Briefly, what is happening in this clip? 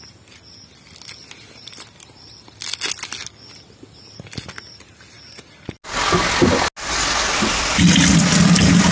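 Tap water running steadily onto a husked corn cob in a stainless steel sink.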